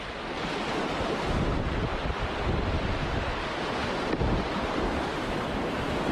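Whitewater rapids rushing loudly and steadily around a kayak, with low rumbling buffeting on the camera microphone.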